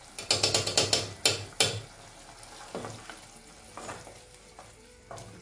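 Thick beef stew stirred with a wooden spoon in a pot. There is a quick run of scraping strokes about half a second in, then slower, fainter stirring over a low sizzle.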